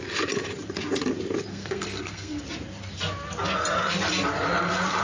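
Domestic pigeons cooing, short wavering low calls, with scattered light clicks and knocks from eggs being handled in a plastic tub. About three and a half seconds in, a steadier, higher sound joins.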